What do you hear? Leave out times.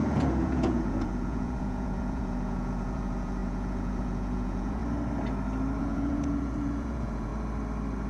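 Case 580 Super L backhoe's four-cylinder diesel engine running steadily while its hydraulics work the backhoe boom and bucket. The engine note bends and dips as the hydraulics take load.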